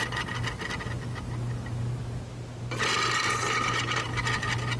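Small plastic basketball on a trophy spun by hand, a faint fast-ticking whirr of it rubbing on its pivot that dies away just after the start and comes again about three seconds in, slowing and fading. A steady low hum runs underneath.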